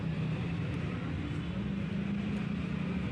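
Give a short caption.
Busy city-street ambience: steady traffic noise with passers-by talking in the background.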